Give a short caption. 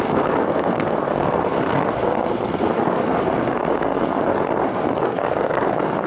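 Steady wind rush buffeting the microphone of a camera fixed on a bicycle's stem during a fast downhill ride.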